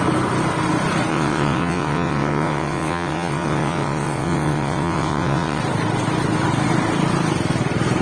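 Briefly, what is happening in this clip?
Small motorcycle engine running steadily as the bike rides along a bumpy grass-and-mud track, heard from on the bike.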